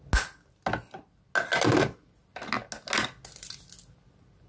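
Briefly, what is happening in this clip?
Makeup compacts and cases being rummaged through and handled.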